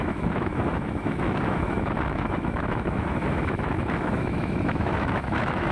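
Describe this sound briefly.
Wind rushing over the microphone of a moving Hero motorcycle, with the bike's engine running under it.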